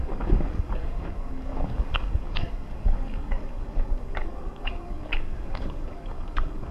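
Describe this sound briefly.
Close-up mouth sounds of a person biting and chewing soft cream-filled bread, with many short, wet clicks and smacks at an irregular pace.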